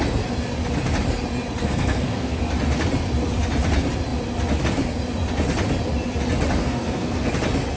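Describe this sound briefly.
Freight train's tank cars and covered hoppers rolling past: a steady rumble of steel wheels on rail, with a run of repeated clicks as the wheelsets cross rail joints.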